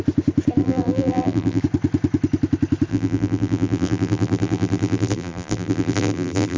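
Kawasaki 300cc four-wheeler's engine idling, an even rapid pulsing beat from its aftermarket DG muffler. A few sharp clicks and knocks come near the end.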